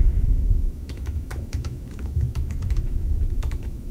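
Computer keyboard typing: a run of light keystrokes from about a second in, with a short pause before the last few. A low rumble underlies it, loudest at the very start.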